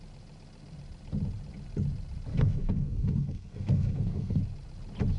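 Irregular low thumps and knocks against a plastic kayak hull, starting about a second in, as a hooked ladyfish flaps and is shaken off the line.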